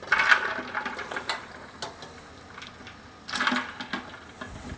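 Soft-boiled eggs put from a slotted nylon spoon into a bowl of ice water: two short bursts of splashing and clinking, about three seconds apart.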